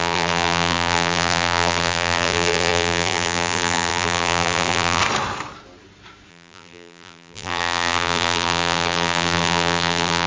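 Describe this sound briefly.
Märklin model train running on its track: a steady motor whir and wheel rattle.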